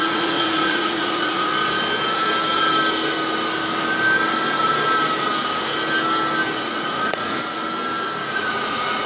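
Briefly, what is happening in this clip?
Rotovac DHX carpet extractor running with its rotary cleaning head worked across the carpet: a steady, high vacuum-motor whine whose pitch wavers slightly, over a lower steady hum.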